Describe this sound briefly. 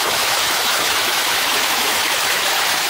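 Small forest creek flowing over rocks: a steady, even rushing of water.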